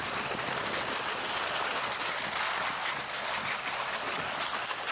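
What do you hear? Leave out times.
Suzuki SJ410 4x4 driving slowly through snowy, muddy ruts: a steady rushing hiss of wind and tyres in the slush, with the small engine faint underneath.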